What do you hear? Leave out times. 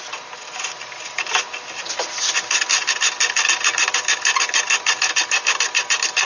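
Rapid clicking, scraping and light knocking of hand tools and small metal parts being handled during disassembly of a portable band saw.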